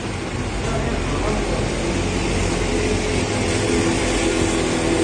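A motor vehicle's engine running, growing a little louder and rising slightly in pitch over the last couple of seconds.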